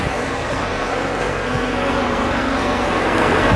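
A tractor's engine running steadily, with a single light knock near the end.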